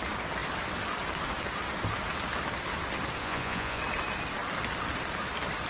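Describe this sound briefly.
Steady gentle rain falling on dense forest leaves, an even patter with no break.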